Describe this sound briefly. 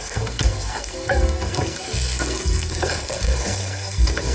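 Food sizzling in hot oil in a pan as it is stirred, the utensil clicking and scraping against the pan.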